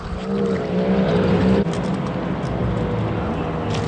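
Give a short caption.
Outboard boat motor running at low speed with a steady hum, water moving along the hull.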